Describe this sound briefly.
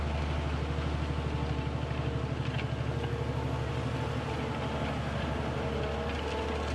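Fendt 1050 Vario tractor's six-cylinder diesel running steadily under heavy load while it pulls a Farmet Softer 11 disc harrow, with the rushing crackle of the discs cutting through the soil.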